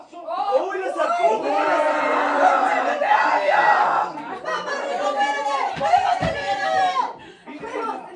Soundscapes > Urban
Casi gol Valparaiso
Vocal sound of a crown screaming over a non scored goal while watching footbal in a household.